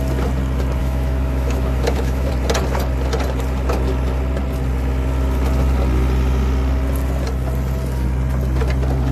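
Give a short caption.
Excavator's diesel engine running steadily.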